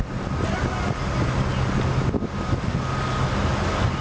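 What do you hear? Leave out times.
Wind buffeting the microphone: a steady low rumble.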